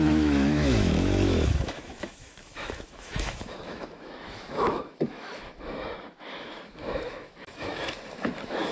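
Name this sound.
dirt bike engine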